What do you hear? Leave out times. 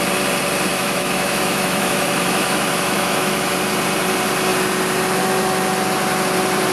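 Fire brigade aerial ladder truck's engine running steadily with a few constant tones while the turntable ladder is worked.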